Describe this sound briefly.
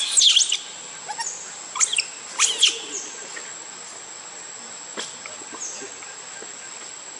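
A young macaque screaming in a long run of shrill, high-pitched cries with short breaks.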